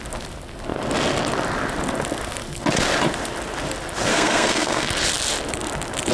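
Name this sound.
sponge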